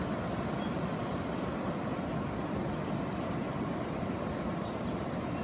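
Steady low rushing outdoor background noise, with a few faint high bird chirps about two to three seconds in.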